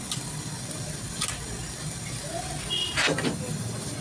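Three light clicks and knocks, the last about three seconds in the loudest, from cookware being handled at an iron dosa griddle, over a low steady hum.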